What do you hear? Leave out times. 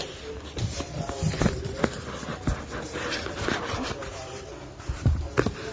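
Cardboard smartphone box being handled and opened by hand: scattered light scrapes, rubs and clicks of the cardboard.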